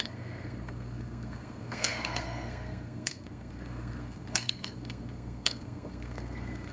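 Metal pizza-cutter wheel rolling through a sheet of pastry dough on baking paper. A brief scraping rustle comes about two seconds in, and a few sharp light clicks of the metal cutter are scattered through.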